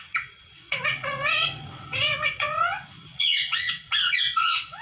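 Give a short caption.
Indian ringneck parakeet chattering and calling: a rapid string of short squawks, chirps and whistled calls that glide up and down in pitch, in quick bursts with brief pauses.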